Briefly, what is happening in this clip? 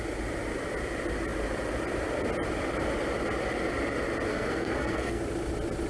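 Car engine idling close by in waiting traffic.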